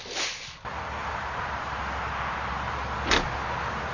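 A steady low rumbling background noise sets in about a second in, with one sharp click or knock a little after three seconds in.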